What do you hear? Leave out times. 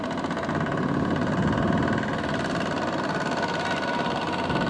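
Two-wheel walking tractor's single-cylinder diesel engine running under load while it pulls a loaded trailer through a muddy rice field.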